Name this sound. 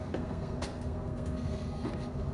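footsteps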